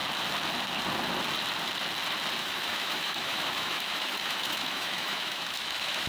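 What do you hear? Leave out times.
Hail mixed with rain pelting pavement, cars and ground: a dense, steady clatter of small impacts.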